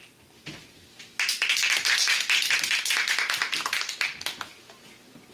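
Audience applauding: a burst of many hands clapping that starts about one and a half seconds in and dies away after about three seconds.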